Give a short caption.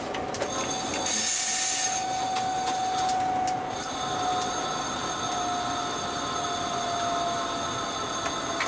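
Cab noise of an Alstom Coradia Meridian ETR425 electric train on the move.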